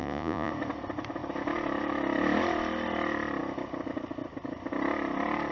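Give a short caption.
Suzuki Z400's single-cylinder four-stroke engine running at easy, varying throttle on a dirt trail ride.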